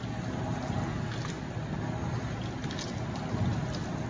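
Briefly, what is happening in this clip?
A slotted spatula stirring chicken stew in a thin, wet sauce in a frying pan, with a few short scrapes and clicks against the pan over a steady low hum.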